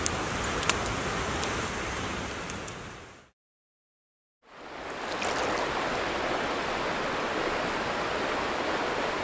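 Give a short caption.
A campfire crackles a couple of times over a steady hiss of rain. After a short silence, a steady rush of water runs along a paddled canoe.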